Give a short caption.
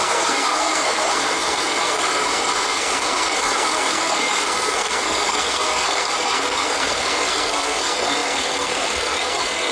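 Ratchet kite-line reel (carretilha de catraca) spinning freely, its ratchet giving a steady, fast run of clicks like a buzz.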